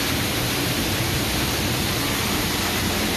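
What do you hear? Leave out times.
Waterfall: the steady rush of water pouring down and splashing onto rocks, unbroken and loud.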